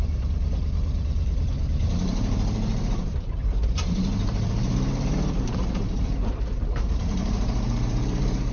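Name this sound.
truck engine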